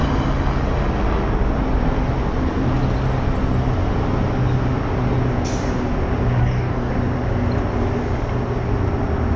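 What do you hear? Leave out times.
Angels Flight funicular car running up its inclined rail track, a steady rumble mixed with city traffic.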